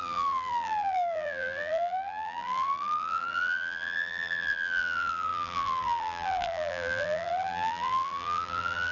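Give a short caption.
Fire engine sirens wailing. The first siren rises and falls slowly.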